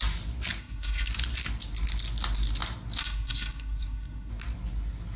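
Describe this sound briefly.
A small hand screwdriver working screws out of a laptop's USB/IO daughterboard, with scattered clicks and short scraping rustles of metal and plastic being handled.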